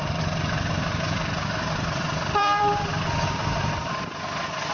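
GE CC206 diesel locomotive idling with a steady low drone, then giving one short horn blast about two and a half seconds in, the signal as the train gets ready to depart.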